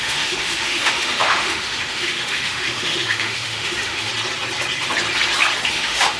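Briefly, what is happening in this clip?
Clothes being hand-washed in a plastic bucket of water: wet fabric lifted, squeezed and plunged back in.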